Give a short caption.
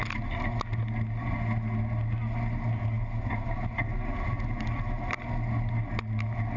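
Nissan Xterra's engine running under load in a low gear as it crawls up a rocky dirt hill-climb trail.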